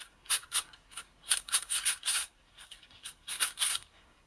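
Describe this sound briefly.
Plastic Rubik's cube being turned quickly by hand: a run of short, irregular clicks and scrapes, some in quick bunches of two or three.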